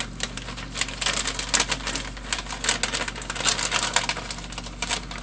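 Clear plastic zip-top bag crinkling and rustling with many quick, irregular crackles as hands work a pistol frame inside it.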